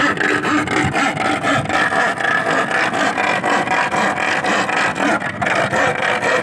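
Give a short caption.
Rapid, continuous metallic rattling and scraping of a thin iron rod worked against a rusty curved sheet of metal held in shallow water.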